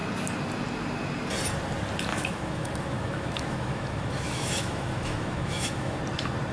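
Knife slicing through the skin and flesh of a large raw fish: faint wet squishing and rubbing, with a few short scrapes of the blade.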